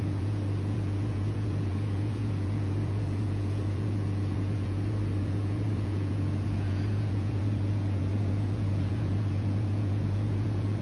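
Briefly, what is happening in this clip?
A steady low machine hum with a constant pitch.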